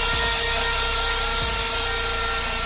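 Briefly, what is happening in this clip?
Hammer drill running steadily, boring a hole into brick for a Tapcon masonry screw, with a constant high motor whine and hiss.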